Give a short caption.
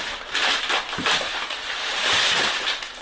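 Heavy paper sacks of Quikrete concrete mix being shifted and pulled off a stack: the paper rustles and scrapes, and the dry mix shifts inside.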